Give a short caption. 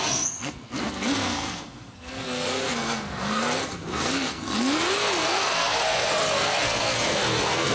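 A truck's engine accelerating.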